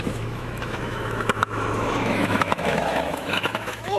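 Skateboard wheels rolling on concrete, a steady rumble, with a couple of sharp clacks from the board partway through.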